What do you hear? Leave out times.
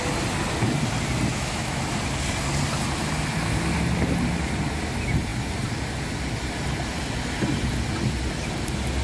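Road traffic in heavy rain: tyres hissing on wet roads and car engines rumbling, over a steady wash of rain.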